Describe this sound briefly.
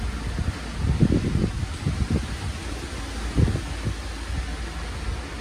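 Steady hiss of heavy rain and gusting wind from a 40–50 mph microburst, with wind buffeting the microphone in low rumbling gusts several times.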